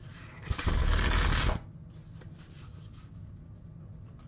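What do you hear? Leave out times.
Deck of oracle cards being shuffled by hand.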